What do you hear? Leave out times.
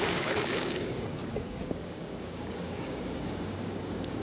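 Water splashing and sloshing.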